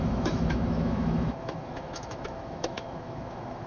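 Light metallic clicks and rattles from the toggle latch and cover of a stainless-steel landscape-lighting transformer box being handled, over steady background noise.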